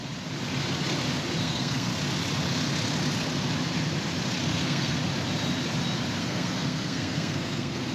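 A cement freight train rolling past across open fields, a steady low rumble of wagons with an even hiss over it.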